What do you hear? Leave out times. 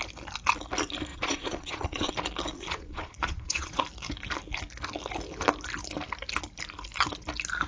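Close-miked chewing of soupy, spicy tteokbokki: wet, sticky mouth sounds with a dense run of small irregular clicks as the rice cakes and fish cake are chewed.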